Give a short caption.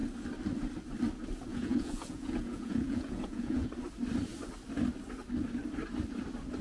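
Ponies eating hay at a feeding rack: steady chewing and grinding with the rustle of hay being pulled, and a few louder rustles now and then.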